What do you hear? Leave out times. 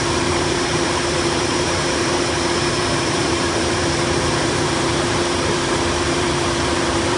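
BF-100V drum fan running steadily with its misting nozzle ring spraying, an even rush of air and spray over a steady motor hum.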